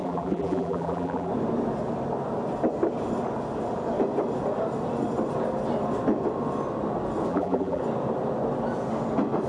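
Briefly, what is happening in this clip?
KiHa 110 diesel railcar running, heard from the cab: a steady engine and running noise with wheels clicking over rail joints and points.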